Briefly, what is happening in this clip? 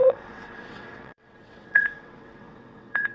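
SCP-860 Bluetooth speaker microphone powering on.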